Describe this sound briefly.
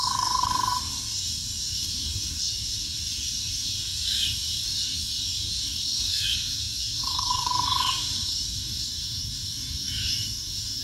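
Forest ambience: a steady high insect chorus over a low rumble.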